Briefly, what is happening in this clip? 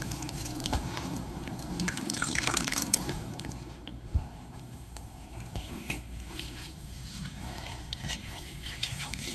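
Wet floral foam coated in slime being squeezed and crushed by hand: quiet squishing with many small, rapid crackles and crunches as the foam breaks apart.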